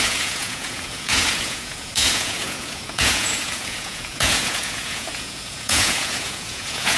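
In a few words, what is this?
impacts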